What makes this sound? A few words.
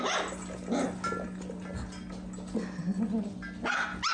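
puppy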